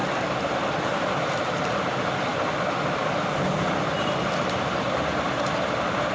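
Steady, even background noise that does not change.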